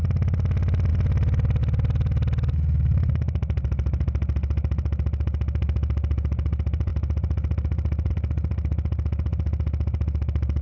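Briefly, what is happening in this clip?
Motorcycle engine running steadily under way on a gravel road, heard from a camera mounted on the bike.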